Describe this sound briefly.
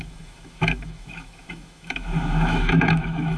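Single rowing shell being sculled: sharp clicks and knocks from the oars and rigging, over water rushing along the hull, the sound swelling and fading with each stroke.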